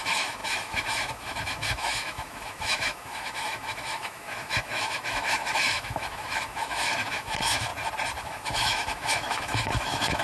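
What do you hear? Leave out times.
Footsteps crunching and scraping over snow-covered rocks on a downhill walk, mixed with close rubbing and handling noise against the microphone.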